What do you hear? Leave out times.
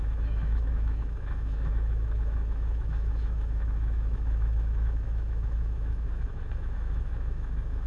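Cessna 172's piston engine and propeller running at taxi idle, a steady low drone heard from inside the cabin.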